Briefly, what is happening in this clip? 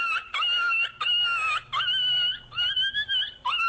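A dog whining.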